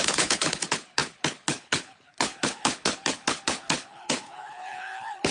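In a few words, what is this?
gunfire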